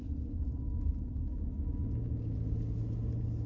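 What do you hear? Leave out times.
Car driving uphill, heard from inside: a steady low engine and road rumble, with the engine's hum fading and returning several times.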